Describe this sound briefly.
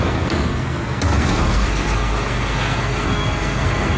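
Garbage truck engine running steadily.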